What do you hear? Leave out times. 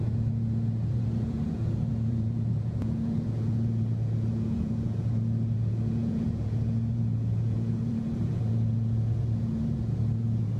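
Light propeller aircraft's engine and propeller droning steadily, heard from inside the cockpit.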